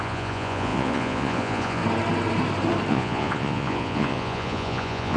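Motor vehicle engine running slowly, a steady low hum, with faint voices over it.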